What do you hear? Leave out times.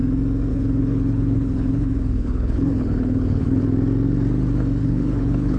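Adventure motorcycle engine running at a steady cruise while riding on a dirt road, its pitch shifting a little now and then with the throttle.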